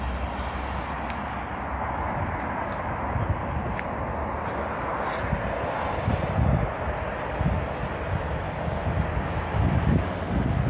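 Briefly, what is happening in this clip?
Steady outdoor background noise.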